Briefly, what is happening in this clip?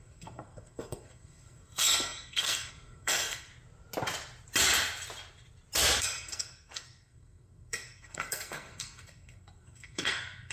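Model Chrysler 300B car being crushed under high heels: its metal and plastic parts crunch, crack and clink in irregular bursts. Sharp single snaps and clacks of the heels on the concrete floor come in among them.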